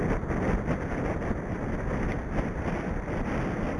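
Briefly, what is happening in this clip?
Steady rushing wind noise on the microphone of a bike-mounted camera while riding a mountain bike along a tarmac lane.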